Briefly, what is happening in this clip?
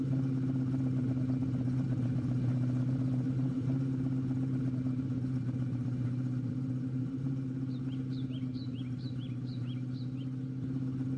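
Car engine running at a steady fast idle.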